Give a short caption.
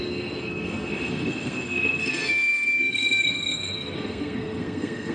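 Freight train cars rolling past with a steady rumble, and their wheels squealing on the rails in several high, held tones that shift and change as different cars go by.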